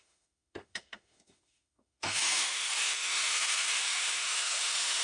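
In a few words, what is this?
mitre saw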